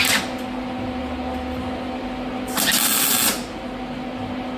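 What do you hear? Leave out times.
MIG welder tack-welding steel exhaust pipe sections.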